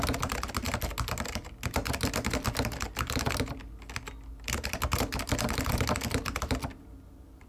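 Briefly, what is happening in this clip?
Mechanical keyboard with SKCM Orange Alps switches, DSA Granite keycaps, a metal Alps plate and an acrylic sandwich case, typed on in a fast run of clacking keystrokes.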